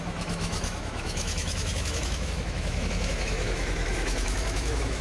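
A heavy vehicle engine running close by with a fast, even clatter, growing louder over the first few seconds.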